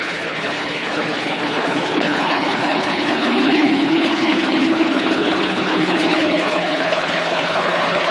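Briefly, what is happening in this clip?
DCC sound-fitted model diesel locomotives running on a layout.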